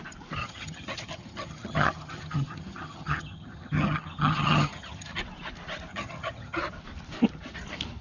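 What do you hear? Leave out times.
Two dogs play-wrestling on grass.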